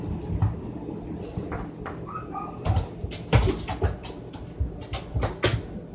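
A kitten's feet and claws tapping and scrabbling on a hard tiled floor as it runs and pounces, with a quick run of clicks in the second half. The sound cuts out completely for a moment near the end.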